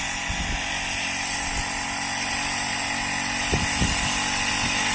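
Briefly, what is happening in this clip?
Small engine of a motorised backpack crop sprayer running steadily while the lance mists pesticide.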